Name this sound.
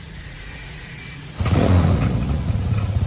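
motorcycle engine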